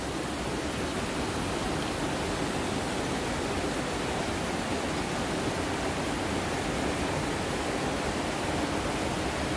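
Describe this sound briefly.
Rocky mountain river rushing over boulders and a small waterfall: a loud, steady rush of water.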